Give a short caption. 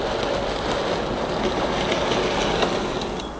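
Model of the Ffestiniog Railway 0-4-0TT 'Prince' running with a short train of coaches.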